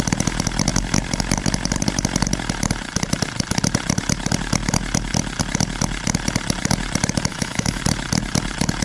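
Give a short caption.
12 cc inline four-cylinder model engine, a replica of the Holt 75, running steadily with rapid, even firing.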